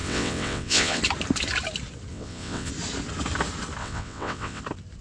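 Water splashing about half a second in, then trickling and dripping with small clicks: a just-caught perch let go into water.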